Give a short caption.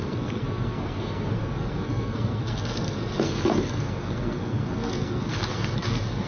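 Steady low hum and water noise of a running reef aquarium's pumps and circulation.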